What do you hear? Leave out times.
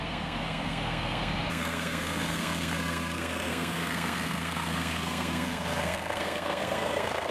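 Steady outdoor rumble at a roadside scene.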